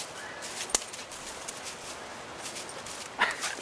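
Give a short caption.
A dog jumping and tugging at a thin tree branch held in its teeth: dry fallen leaves crunching and scuffling under its paws and the twigs rattling.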